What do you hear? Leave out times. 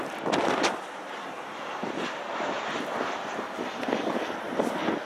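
Boeing 737-800's CFM56-7B turbofan engines on landing approach.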